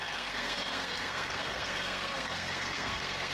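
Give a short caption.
Kioti CK2610 compact tractor's three-cylinder diesel engine running steadily as the hydrostatic-drive tractor drives off, heard from the operator's seat.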